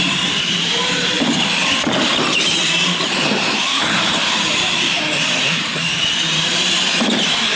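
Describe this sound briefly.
Radio-controlled monster trucks racing: a steady high whine from their motors and gears, with several short knocks spread through it.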